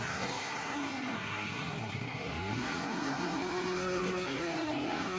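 Yamaha R15 M's 155 cc single-cylinder engine revved through its stock exhaust: one quick rev that rises and falls, then a second rev about two and a half seconds in, held high for around two seconds with a short dip near the end.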